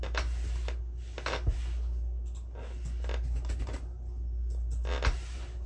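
A few short, soft scrapes and rustles of handling, spread a second or so apart, over a steady low hum.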